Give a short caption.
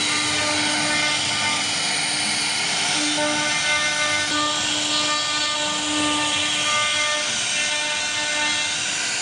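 CNC router spindle running with a steady whine while its router bit carves a relief into a wooden board; the tone swells and fades a little over time.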